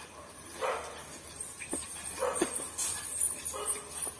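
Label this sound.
dog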